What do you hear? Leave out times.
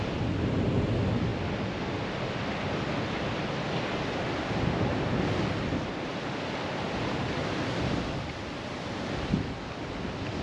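Ocean surf washing against a rocky shore, with wind blowing across the microphone.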